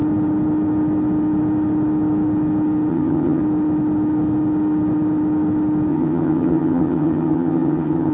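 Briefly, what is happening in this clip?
Small RC flying wing's electric motor and propeller running with a steady whine over a rushing noise.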